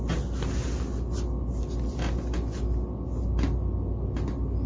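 Fine-tip Sharpie marker scratching on hot-press watercolor paper in a dozen or so short, separate strokes as small shapes are drawn.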